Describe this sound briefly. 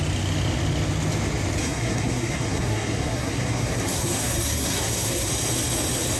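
Stationary passenger train idling at a platform: a steady low engine hum.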